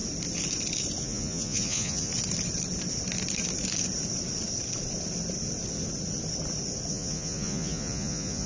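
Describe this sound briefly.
Steady high-pitched insect chorus.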